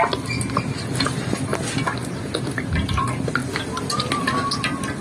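Scattered light clinks and knocks of cooking utensils and dishes, with a few short high squeaks.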